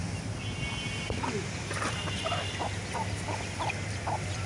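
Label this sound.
bird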